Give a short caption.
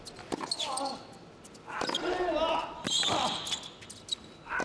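Tennis rally.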